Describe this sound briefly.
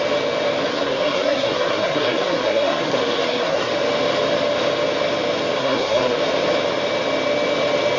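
Two vacuum cleaners, an Electrolux UltraFlex canister and a Kirby G2000 upright, are switched on for a suction tug of war over a piece of pipe between their nozzles.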